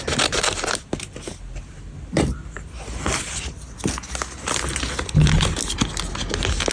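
Scissors snipping through a thin clear plastic packaging bag, then the bag crinkling and crackling in irregular short snaps as it is handled and pulled open.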